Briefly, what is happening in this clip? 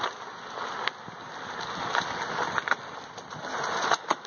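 Heavy grey plastic trash can loaded with dirt and crushed asphalt scraping across asphalt pavement as it is dragged in short heaves, with scattered knocks and clicks.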